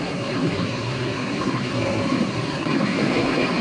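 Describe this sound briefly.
Anet A8 3D printer running a print: its stepper motors sound short tones that jump in pitch as the print head changes moves, over the steady hum of its fans.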